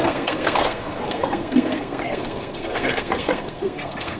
Hollihaka skatepark, Oulu, Finland - Kids skateboarding at the Hollihaka skatepark
Large amount of kids skating at a skatepark in Oulu on the first proper, warm summer weekend of 2020. Zoom H5 with default X/Y module.
Manner-Suomi, Suomi, 24 May 2020